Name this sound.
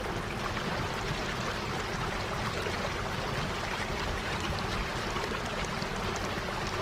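rushing noise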